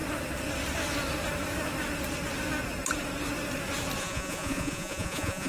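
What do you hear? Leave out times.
Steady buzzing of flying insects, with a constant low hum throughout.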